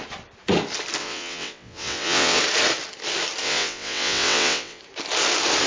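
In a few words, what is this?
plastic bag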